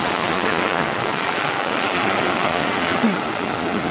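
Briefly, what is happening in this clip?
Ocean waves breaking in the shallows: a steady, loud rush of foaming whitewater.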